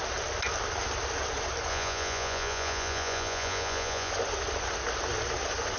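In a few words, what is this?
ambient noise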